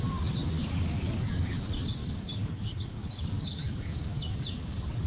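Small birds chirping in quick short notes, a busy burst of calls that thins out near the end, over a loud low rumble of wind on the microphone.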